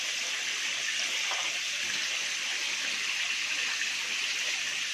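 Steady rush of water pouring from a recirculation inlet pipe and splashing into a fish tank.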